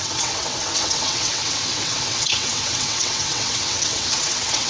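Spinach and gram-flour pakoras deep-frying in hot oil: a steady sizzle with scattered small pops and crackles.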